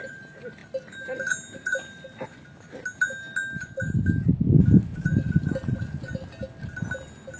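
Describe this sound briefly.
Bells on a grazing herd of goats clinking and ringing on and on as the animals move.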